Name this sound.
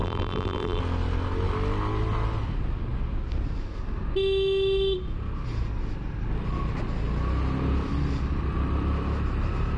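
horn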